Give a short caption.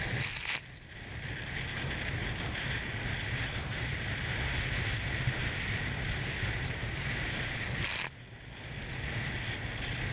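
Wind rushing over an action camera's microphone with the hiss and churn of spray from a speedboat's wake while being towed at speed. A few times a sharp splash hits and the rush drops out briefly before swelling back.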